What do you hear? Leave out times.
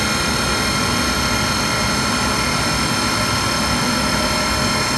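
CNC milling machine running: a steady mechanical whine made of several fixed tones over a noisy hiss.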